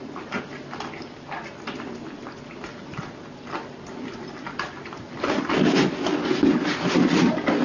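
Several kittens lapping milk from bowls: a run of small quick clicks, growing louder and busier from about five and a half seconds in.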